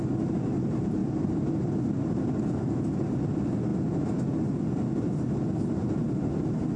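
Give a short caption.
Steady cabin noise of an Airbus A340-300 in flight, heard inside the cabin by the window over the wing: its CFM56 engines and the airflow make a dense, low, even rumble that does not change.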